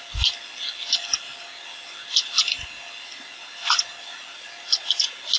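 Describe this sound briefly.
Computer keyboard keys clicking faintly in short, uneven runs of keystrokes as a terminal command is typed.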